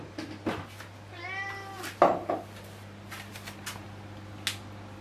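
Domestic cat meowing once, about one and a half seconds in, asking for food. A few sharp knocks and taps come with it, the loudest just after the meow.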